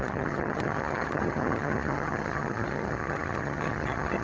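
In-flight noise of a small RC plane heard through its onboard camera's tiny microphone: a steady rushing of air and propeller noise with small crackles.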